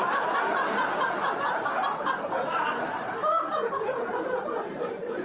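A crowd laughing together, easing off slightly toward the end.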